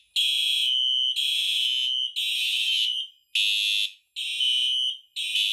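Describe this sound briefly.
Fire alarm horn strobes sounding in alarm, set off by a manual pull station.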